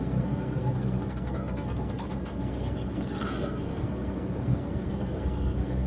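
Freight train of open wagons rolling slowly past on new track: a steady low rumble of steel wheels on rail, with clicking and rattling from the bogies and couplings.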